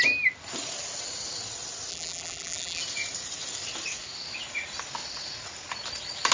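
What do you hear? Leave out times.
Kitchen tap running into a stainless-steel sink over oranges.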